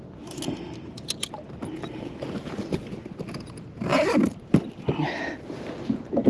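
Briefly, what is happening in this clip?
Handling noise on a plastic kayak while a caught porgy is swapped on a stringer: a few sharp clicks of clips and gear, and short bursts of scraping and rustling.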